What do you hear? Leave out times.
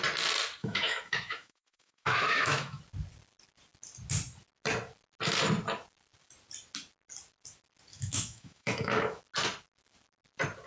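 K'nex plastic rods and connectors being handled, snapped together and set down on a wooden tabletop: irregular clicks and clatters.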